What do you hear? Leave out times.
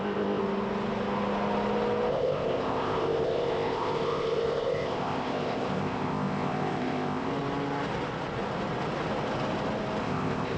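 Car engine and tyre noise heard from inside the cabin while driving at road speed.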